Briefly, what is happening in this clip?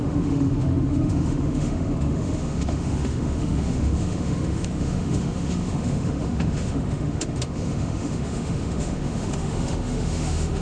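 A car driving at steady road speed, heard from inside the cabin: a continuous low rumble of engine and tyre noise.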